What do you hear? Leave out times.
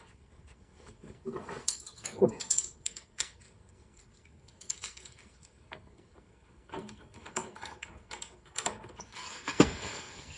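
Scattered light clicks and metallic clinks of hand tools and parts as the air cleaner is taken off a wing mower's small petrol engine, with quiet pauses between.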